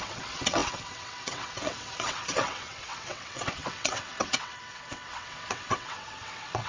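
A spoon stirring chicken pieces in a nonstick pot, with irregular clinks and scrapes against the pot, over the steady sizzle of the chicken sautéing.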